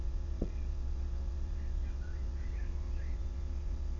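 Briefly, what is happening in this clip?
Steady electrical mains hum with a ladder of overtones on an old talk recording.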